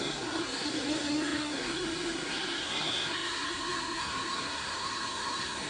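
Steady, noisy drone of an experimental live soundscape built with effect and loop pedals, a low tone held underneath and a thin higher tone that stops near the end.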